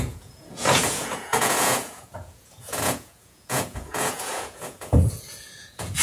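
Small wooden clamping and nailing blocks handled and set down on a wooden plank: a few irregular knocks and thumps, with rubbing and scraping between.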